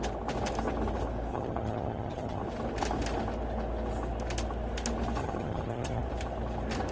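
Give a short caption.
Alexander Dennis Enviro500 MMC double-decker bus on the move, heard from on board: a steady engine drone with road noise.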